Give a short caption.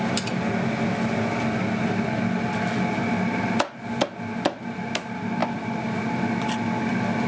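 Cleaver chopping jerk chicken on a plastic cutting board.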